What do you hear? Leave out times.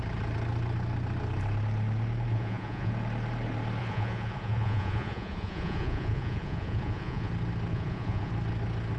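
Kubota M6040 tractor's four-cylinder diesel engine running steadily at low speed.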